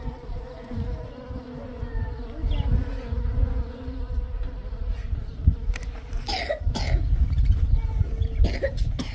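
Honeybees buzzing at flowers, a steady hum. In the second half a person coughs a few times.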